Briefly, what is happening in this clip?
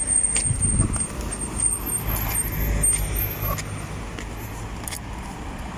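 Road traffic.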